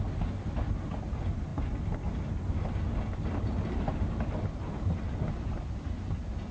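East Broad Top narrow-gauge train under way behind steam locomotive No. 15, heard from just behind the tender: a steady low rumble of wheels on track with scattered clicks and clanks.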